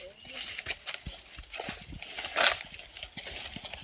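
Footsteps and rustling through leafy jungle undergrowth: a string of irregular soft knocks, with a louder brushing of leaves about two and a half seconds in. Faint voices in the background at the start.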